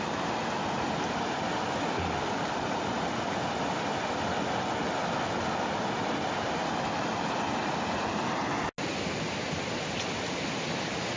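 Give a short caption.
Steady rush of a river running over rapids, with two brief breaks in the sound.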